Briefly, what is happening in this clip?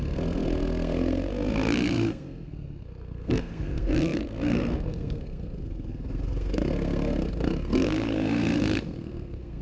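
Dirt bike engine revving up and falling back again and again as it is ridden hard around a muddy motocross track, heard close from a helmet-mounted camera. Several sharp knocks and clattering come from the bike over the bumps.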